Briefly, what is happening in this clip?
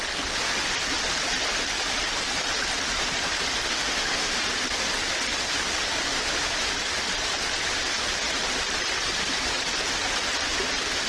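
Heavy rain falling steadily.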